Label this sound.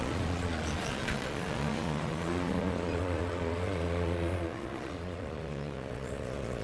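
car engine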